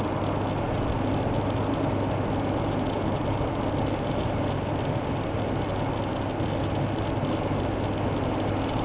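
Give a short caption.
Nissan GT-R R35 cruising on an expressway, heard from inside the cabin: a steady drone of engine and tyre-on-road noise with a constant low hum.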